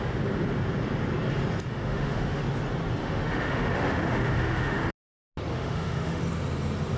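Steady traffic noise that swells around three and a half to four and a half seconds in, broken by a sudden half-second dropout to silence just before five and a half seconds in.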